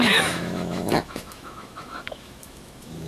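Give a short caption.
A fawn pug growling as it play-fights with a Siamese cat.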